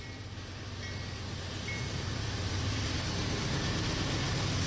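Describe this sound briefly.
The GE diesel engines of a CSX AC44CW-led freight train rumble steadily as it approaches.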